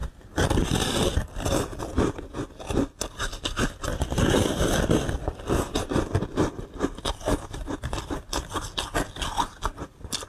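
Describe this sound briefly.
Close-up sound of a slab of frosted ice being bitten and chewed.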